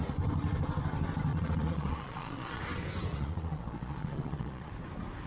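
Motorcycle engine pulling as the bike accelerates, its exhaust pulses loudest for the first two seconds, then settling to a steadier, quieter run.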